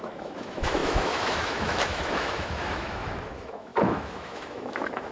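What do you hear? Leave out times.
On-deck sound of a becalmed ocean-racing yacht.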